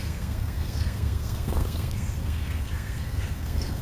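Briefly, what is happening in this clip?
Scattered short chirps from house sparrows, over a steady low rumble.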